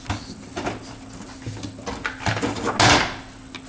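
Light handling noises, then a single sharp clack about three seconds in that rings briefly: a scanner lid being shut over a drawing laid on the glass.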